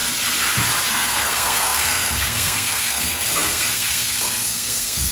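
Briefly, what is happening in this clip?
Water spraying steadily from a hose's hand-held spray nozzle onto a horse's coat: a continuous hiss.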